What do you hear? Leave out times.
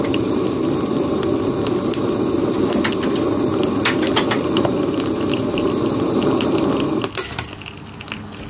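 Blow torch flame hissing steadily against an egg.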